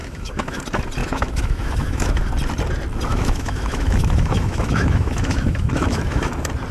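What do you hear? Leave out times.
Raw audio from a DJI Osmo Action 3's built-in microphone on a mountain bike descending a dirt trail: a steady low rumble of wind and tyre noise, with scattered clicks and knocks as the bike rolls over rocks and roots.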